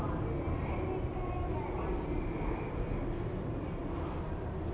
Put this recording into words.
terminal ambience in the evening. last domestic planes departing and arriving. some passengers passing by, announcements and sounds from vending machines, movable walkway and aid car. (roland r-07)